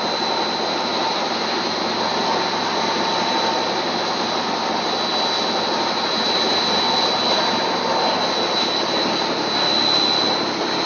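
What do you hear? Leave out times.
Monolayer blown film extrusion line running: a steady mechanical drone with a constant high-pitched whine over it.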